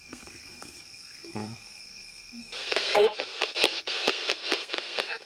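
Radio static from a spirit box sweeping through stations, starting about two and a half seconds in as a loud hiss chopped by clicks about five times a second. Before it there is a faint steady high whine and a few brief, faint voice fragments.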